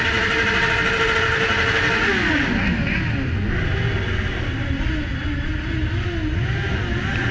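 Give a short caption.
Several motorcycle engines revving among a pack of bikes, pitches rising and falling.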